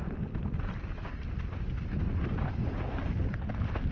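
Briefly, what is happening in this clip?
Mountain bike riding fast down a gravel and dirt singletrack: wind rumbling on the action camera's microphone and tyres crunching over the trail, with frequent clicks and rattles from the bike over rough ground.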